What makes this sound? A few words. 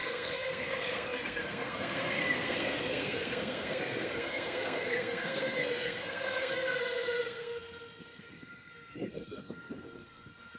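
freight train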